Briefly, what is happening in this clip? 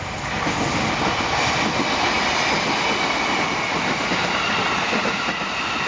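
A TM 6000 Series electric commuter train passing over the rails.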